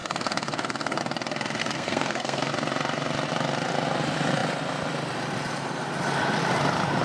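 Small engines of several racing lawn tractors running together under throttle, a fast, even pulsing, growing louder about six seconds in as the tractors come closer.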